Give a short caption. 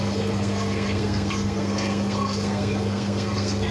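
Water bubbling and trickling in a fish-spa tank, with many small drips over a steady low hum from the tank's circulation.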